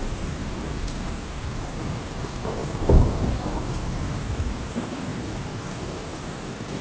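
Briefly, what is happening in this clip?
Steady rain with rolling thunder.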